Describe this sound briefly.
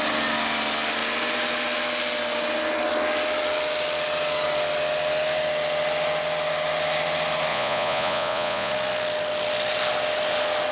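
Two-stroke paramotor engines and propellers buzzing as the gliders fly low passes, their pitch rising and falling repeatedly as they throttle and pass by. One steady high tone holds underneath throughout.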